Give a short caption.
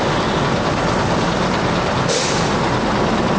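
Daewoo BH115 bus's diesel engine idling steadily, heard at the rear by the exhaust pipe.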